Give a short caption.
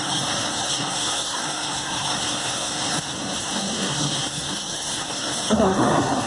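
Heavy thunderstorm downpour: steady hard rain.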